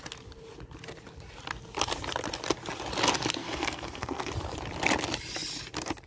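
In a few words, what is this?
paper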